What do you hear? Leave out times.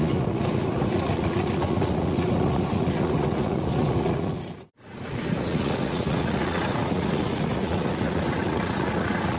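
Long-distance passenger train running at speed, heard from the vestibule by the door: a steady rush and rumble of wheels on rails and air.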